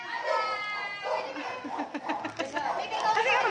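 Several people talking at once, with some high-pitched voices among them.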